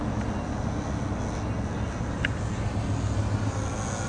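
Electric RC trainer plane's motor and propeller droning steadily in flight, under a steady low rumble.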